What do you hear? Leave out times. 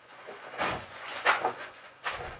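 Plywood and timber boards being picked up, knocked together and slid across a wooden workbench: an irregular run of wooden knocks, rubs and scrapes.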